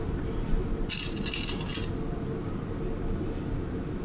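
Steel dissecting pins being handled against the dissecting pan, a quick run of small metallic clicks lasting about a second, over a low steady room hum.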